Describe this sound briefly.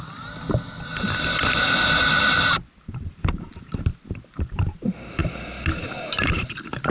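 Scuba diver breathing through a regulator underwater: inhalations with a steady whistling hum alternate with exhaled bubbles crackling and popping past the housing, several breaths in turn.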